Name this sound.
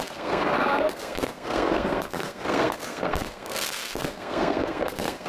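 fireworks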